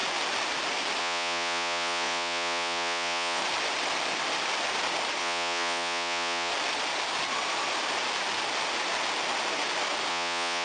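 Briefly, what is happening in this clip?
Steady, even rush of running water, like a small waterfall or stream pouring into a pool.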